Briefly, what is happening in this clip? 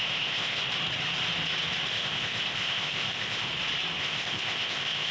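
Steady rain falling on a roof overhead and on the wet road, with a low hum of vehicle engines underneath.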